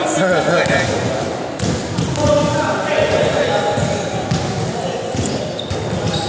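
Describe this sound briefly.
Basketball bouncing and being dribbled on a hardwood gym floor, mixed with players' voices, echoing in a large gymnasium.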